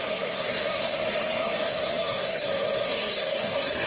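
Jet engines of a parked Lockheed C-5 Galaxy military transport running steadily, a constant rushing roar with a high steady whine over it.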